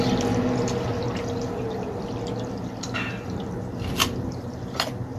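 Water trickling and dripping, fading over the first few seconds, with a few sharp single clicks about a second apart in the second half.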